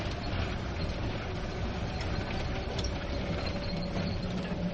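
Bus engine running, heard from inside the cabin as a steady low rumble and noise, with a few sharp clicks or rattles.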